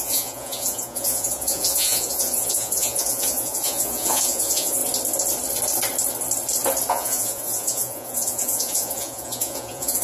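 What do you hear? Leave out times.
Handheld shower head spraying water onto a black plastic piece of furniture, a steady hiss and splatter, with occasional knocks as the piece is turned and handled.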